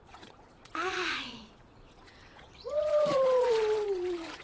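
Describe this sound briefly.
Swimming-pool water splashing as a woman gets in and swims.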